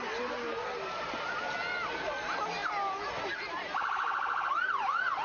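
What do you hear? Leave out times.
Emergency vehicles' siren wails and horn blasts over spectators' chatter.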